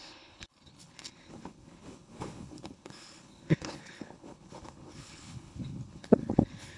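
Plastic Husky 510 roof box being handled and shut: quiet rubbing and fumbling, then a few sharp clicks about six seconds in as the lid latches and locks.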